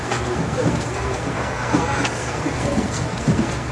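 Dry-erase marker squeaking and scratching on a whiteboard as words are written, faint, over a steady low electrical hum.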